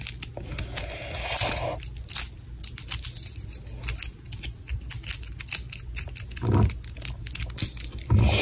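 Miniature GAN 3x3 speed cube being turned by hand: a run of quick, irregular plastic clicks as the layers turn, with a louder burst of turning and handling near the end.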